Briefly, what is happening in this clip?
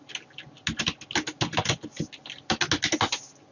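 Computer keyboard typing: irregular runs of key clicks.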